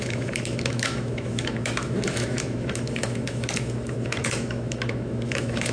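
Crinkly plastic bag of plaster powder being shaken and squeezed as the powder is emptied out, an irregular run of sharp crackles and ticks.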